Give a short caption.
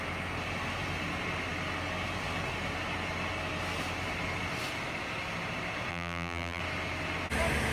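Wooden motorboat's engine running at a steady drone under the rush of water and wind.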